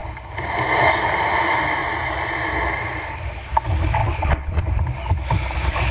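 Choppy surf washing around a loaded canoe as it is pushed off a sandy beach, with wind buffeting the microphone in a steady low rumble. A few sharp knocks come in the second half.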